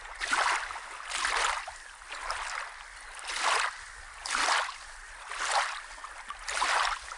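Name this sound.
water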